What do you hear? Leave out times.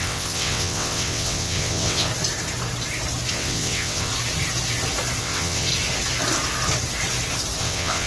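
Shower spray running steadily over a person's head as a hair treatment is rinsed out of the hair, with scattered small splashes.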